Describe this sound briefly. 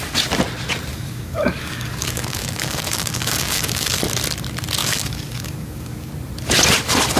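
Nylon fabric of a pop-up cat play tunnel rustling and crinkling as kittens and a hand move against it, in irregular bursts.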